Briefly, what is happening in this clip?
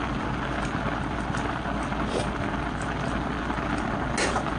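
Soybeans simmering in braising liquid in a pot, a steady bubbling.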